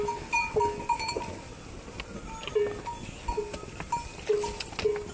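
Bells on cattle clanking as the herd moves, a string of short ringing notes at two pitches, about two or three a second, thinning out in the middle.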